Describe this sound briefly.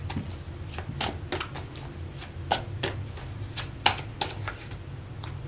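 A deck of cards being shuffled by hand to draw one more card.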